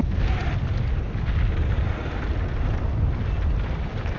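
Wind buffeting the action-camera microphone on a mountain bike riding down a trail: a steady low rumble with an even rushing hiss over it, mixed with the bike rolling over the trail.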